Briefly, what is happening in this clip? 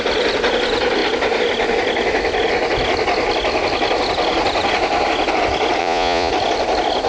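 C2 class 0-8-0 narrow-gauge steam locomotive working hard up a steep grade, its exhaust beating in a steady, even rhythm with a hiss of steam.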